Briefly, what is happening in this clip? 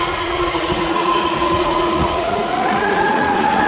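Electric radio-controlled speedboat running at speed: a steady high motor whine over a hiss.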